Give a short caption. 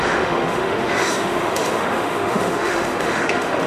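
A handful of light metallic clicks and taps from hand tools working on a motorcycle's handlebar brake lever assembly, over a steady background hiss.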